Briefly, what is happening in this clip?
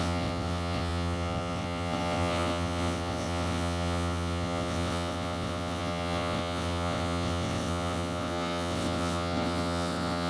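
Oxy-fuel gas torch flame hissing steadily as it heats a rusty steel bar toward red heat.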